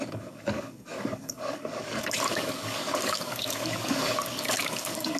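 A hand squelching and sloshing through a wet chermoula marinade in a bowl, pressing a saffron stock cube into it so that it dissolves: soft irregular wet squishes and small splashes.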